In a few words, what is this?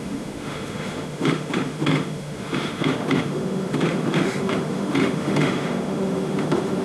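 refrigerator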